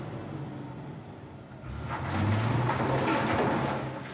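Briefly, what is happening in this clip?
A truck's engine revving hard in repeated surges, rising in pitch each time, as the truck is driven again and again into a bank's front to ram-raid its cash machine, with crashes of impact between the surges.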